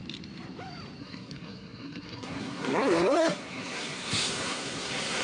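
Tent fabric and bedding rustling as gear and the camera are handled inside a tent, with a brief loud wavering pitched sound about two and a half seconds in.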